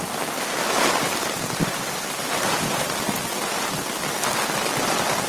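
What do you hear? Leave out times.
Heavy hurricane rain pouring onto the street and pavement, a dense, hissing downpour that swells and eases in waves.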